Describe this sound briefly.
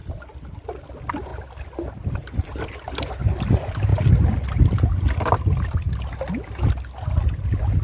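Wind rumbling and gusting on the microphone over water lapping against a rocky shore, with scattered small knocks and splashes.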